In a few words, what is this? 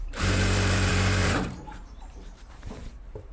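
sewing machine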